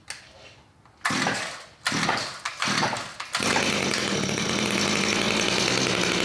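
RedMax BCZ260TS string trimmer's small two-stroke engine being pull-started by its recoil rope after a tune-up: a few quick rasping pulls, then it catches about three and a half seconds in and runs steadily with a fast even beat.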